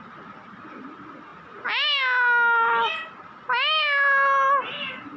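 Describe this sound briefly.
Rose-ringed parakeet mimicking a cat's meow.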